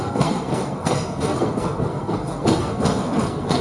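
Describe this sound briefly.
A heavy freight train of loaded stone wagons rolling past, wheels clicking steadily over rail joints.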